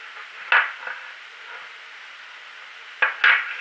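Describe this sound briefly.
Studded soccer cleats stomping on and grinding apple pieces against a hard, clear surface.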